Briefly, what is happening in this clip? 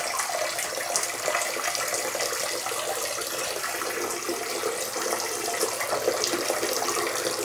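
A thin stream of milk from a bottle, through a small hole cut in its top, running into the water of a toilet bowl, like a urine stream aimed at the water.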